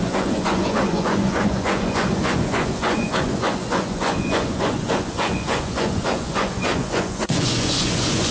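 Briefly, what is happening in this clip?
Steam locomotive working.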